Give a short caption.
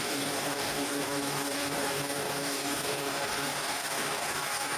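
Aircraft engines running on a carrier flight deck, a steady, loud, unbroken noise.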